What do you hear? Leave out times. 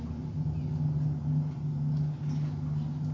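A motor running steadily with a low, even hum that starts suddenly.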